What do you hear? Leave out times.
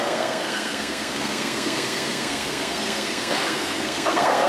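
A running 1986 Garaventa detachable chairlift.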